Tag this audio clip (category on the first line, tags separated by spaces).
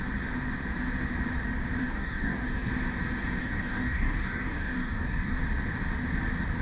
Soundscapes > Nature
soundscape raspberry-pi data-to-sound phenological-recording sound-installation natural-soundscape field-recording alice-holt-forest artistic-intervention nature modified-soundscape Dendrophone weather-data